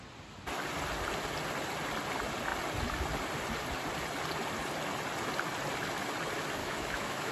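A small mountain creek cascading over granite boulders: a steady rush of water that starts suddenly about half a second in and cuts off near the end. After it, low gusts of wind buffet the microphone.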